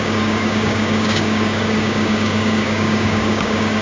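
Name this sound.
lift mechanism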